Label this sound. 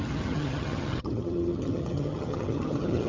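car engine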